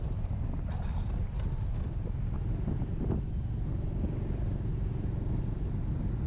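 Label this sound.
wind noise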